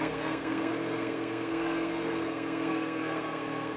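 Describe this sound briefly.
Hamilton Beach countertop blender running with a glass mason jar fitted to its blade assembly, blending a smoothie: a short burst.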